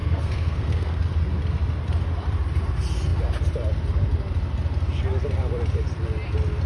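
Indistinct voices, too distant to make out, over a steady low rumble.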